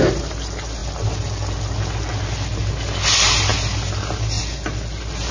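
Wooden spatula stirring a thick spinach and gram-flour curry in a steel kadai: wet swishing strokes through the gravy, the loudest about three seconds in and another near the end, after a sharp tap just after the start.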